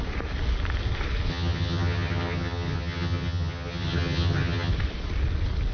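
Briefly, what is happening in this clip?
Wind buffeting the microphone of a camera on a moving bicycle, a steady low rumble, with the bike's tyres rolling over a gravel track and faint rattles.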